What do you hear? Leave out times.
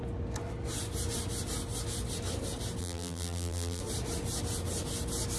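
Hand sanding of body filler on a car's front fender and rocker panel with sandpaper on a pad: quick back-and-forth strokes with a couple of short breaks.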